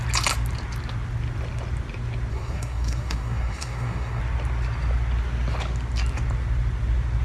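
A person slurping up and chewing spicy instant noodles: wet mouth sounds with a handful of short sharp smacks and clicks, quiet overall.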